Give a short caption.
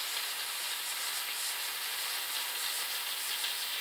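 Plasma cutter cutting through stacked steel plates.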